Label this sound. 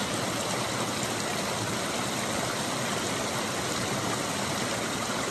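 stream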